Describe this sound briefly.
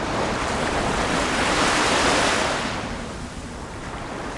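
Ocean surf: waves breaking and washing in.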